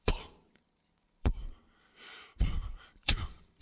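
Plosive pops: about five sharp puffs of breath on 'p' and 'b' sounds striking a close condenser microphone's diaphragm, each a sudden thud with a heavy low end that dies away quickly.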